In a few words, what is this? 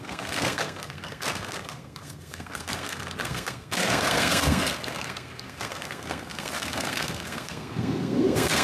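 packing paper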